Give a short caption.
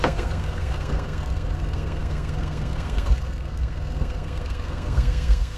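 Steady low rumble of wind and water around a small boat, with a few faint splashes from a hooked fish thrashing at the surface beside it.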